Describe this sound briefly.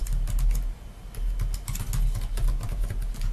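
Typing on a computer keyboard: a run of irregular key clicks, over a steady low hum.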